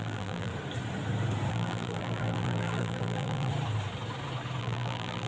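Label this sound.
vehicle engine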